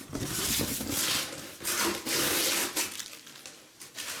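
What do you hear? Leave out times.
Cardboard trading-card retail boxes being slid out of a shipping carton and stacked by hand: irregular scraping and rustling of cardboard, with dull thunks as boxes are set down and knocked square.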